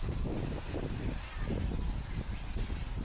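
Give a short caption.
Radio-controlled 4x4 short course racing trucks running on a dirt track, their motors and tyres giving a continuous noise that rises and falls as the trucks pass.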